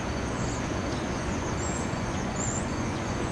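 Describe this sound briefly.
Insects chirping in a steady, high-pitched pulsing rhythm, two overlapping chirps at slightly different pitches, over a low, even background rumble.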